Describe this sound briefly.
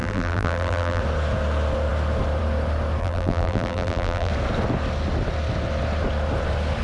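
Small tiller outboard motor running steadily under way, pushing an aluminum boat at a constant throttle.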